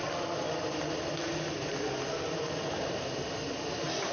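Steady background hiss of a large indoor sports hall between rallies, with a few faint light clicks.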